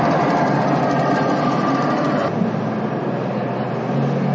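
Remote-controlled model trucks running, an engine-like hum over a dense background din; the sound shifts abruptly about halfway through.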